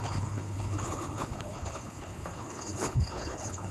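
Night insects chirring: a faint steady high chirr with short trains of rapid chirps, and a faint low thump about three seconds in.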